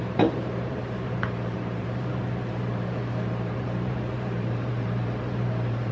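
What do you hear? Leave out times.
Steady low electrical hum of a rolled-ice-cream machine's refrigerated cold plate running.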